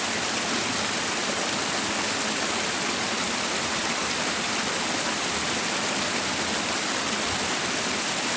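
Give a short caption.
Water rushing steadily along a small irrigation ditch, a constant hiss of flowing water that makes the spot a bit noisy.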